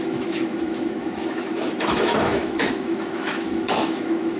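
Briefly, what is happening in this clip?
Handling noises on a workbench: a few separate knocks and scrapes as a monitor neck board is moved into place for testing.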